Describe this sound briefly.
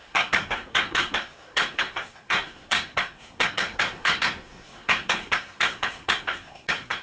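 Chalk writing on a blackboard: quick runs of sharp taps and short scrapes, one for each stroke of the characters, with brief pauses between runs.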